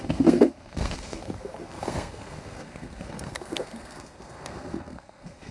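Ambient sound aboard a small inflatable boat at sea: a steady rush of wind and water, with a louder low burst just before half a second in and a few light clicks later.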